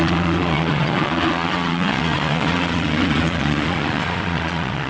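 An engine running steadily with a low hum that slowly fades toward the end.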